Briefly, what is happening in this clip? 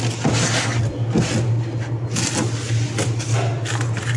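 A cloth rubbing and wiping the wooden shelves of a cupboard in repeated strokes, with a few sharp knocks of things on the wood.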